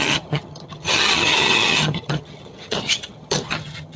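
Cordless drill driving pocket screws into a wooden door frame: a short burst of running, then a second burst about a second long. Several sharp knocks and clicks follow as the frame and tools are handled on the bench.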